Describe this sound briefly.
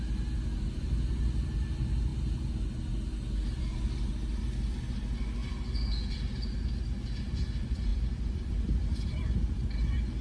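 Car idling at a standstill, heard from inside the cabin as a steady low hum.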